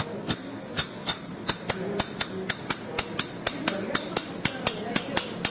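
Surgical bone chisel struck repeatedly with a mallet, a rapid run of sharp taps about four a second, as the chisel is driven into the jaw bone to split the lingual cortex around an impacted lower wisdom tooth.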